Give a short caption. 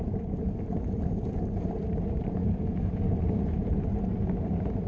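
Mountain bike riding over a dirt trail, heard from a camera riding along.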